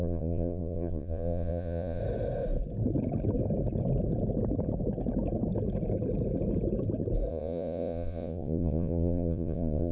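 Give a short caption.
Scuba diver breathing through a regulator, heard through an underwater camera housing.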